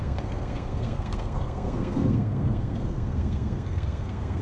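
Fish pieces deep-frying in a pot of hot oil on a camp stove: a steady sizzle with many small crackles and pops, over a low steady rumble.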